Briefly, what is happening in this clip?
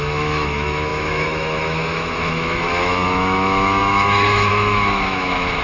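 Motor scooter engine accelerating.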